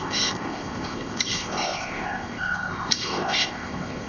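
Metal spoon scraping and clinking inside a tall stainless-steel tumbler as puffed rice (jhal muri) is stirred and mixed. The clinks come in short clusters every second or so.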